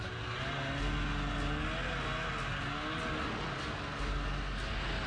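Ski-Doo MXZ snowmobile engine running under throttle, heard from the rider's seat, its pitch rising and falling as the rider works the throttle. A deeper rumble swells about half a second in and again near the end.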